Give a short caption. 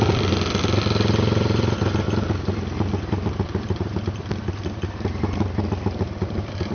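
Motorcycle engine running steadily at road speed, with wind rush on the microphone and the other bikes of the group around it.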